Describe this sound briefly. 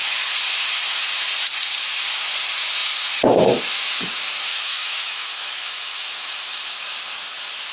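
Lamb chunks and sliced onion sizzling in hot oil in a black metal wok.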